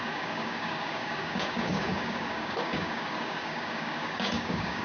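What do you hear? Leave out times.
Steady background hum of a small room, with a handful of light taps and knocks as hands move over a desk.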